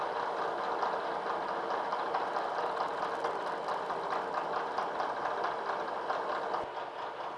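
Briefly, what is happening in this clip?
Vertical milling machine running a long end mill through a side cut on a metal locomotive frame part: a steady cutting sound with fine rapid chatter and a steady whine.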